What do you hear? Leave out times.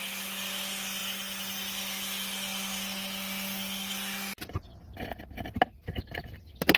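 Random orbital sander with a dust-extraction hose running steadily, sanding a white oak frame piece.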